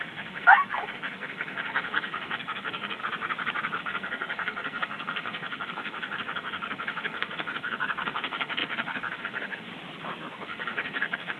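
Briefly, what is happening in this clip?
Ten-day-old Alaskan malamute puppies squeaking.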